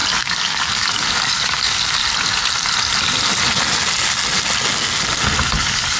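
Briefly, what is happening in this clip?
Eel pieces sizzling in oil in an aluminium mess tin over a camping gas stove, with a steady hiss.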